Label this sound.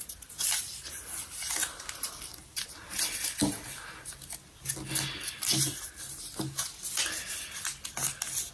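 paper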